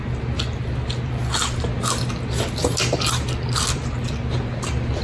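Eating king crab: quiet chewing with scattered small clicks and crunches as crab meat is picked from the shell.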